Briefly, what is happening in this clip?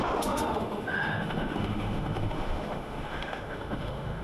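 Fat 26x4 tires of an e-bike rolling over dry fallen leaves on a trail, a continuous rustling crackle that rises and falls, over a steady low hum.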